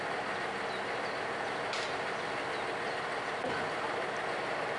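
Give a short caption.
Syntus LINT 41 diesel railcar idling at a station platform, a steady hum and hiss.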